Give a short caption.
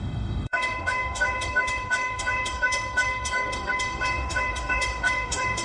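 Railroad crossing warning bell ringing in rapid, even strokes while the crossing is activated.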